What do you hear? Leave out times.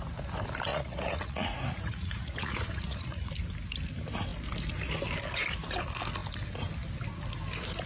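Wet squelches and slaps of raw calf intestines and stomach being pulled apart by hand and cut with a knife: short, scattered sounds over a steady low rumble.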